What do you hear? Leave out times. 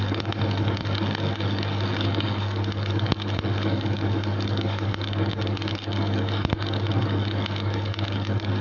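Stick (shielded metal arc) welding.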